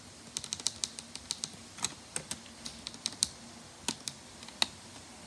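Irregular sharp clicks and taps of fingers handling snap-together plastic Snap Circuits parts, about two dozen in all, with a faint steady low hum underneath.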